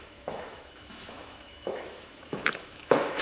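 A few soft, unevenly spaced footsteps of a person walking indoors.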